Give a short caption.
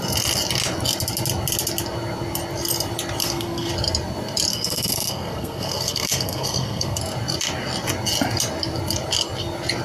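Tin snips cutting sheet steel, trimming the crimped, bottle-top-like edge off a die-pressed steel cup washer.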